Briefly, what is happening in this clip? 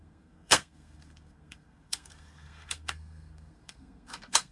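Bolt of a Tokyo Marui M40A5 airsoft spring rifle fitted with an Angry Gun bolt set being worked by hand: a series of sharp, irregular metallic clicks and clacks.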